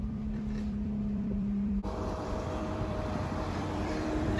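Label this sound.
car exhaust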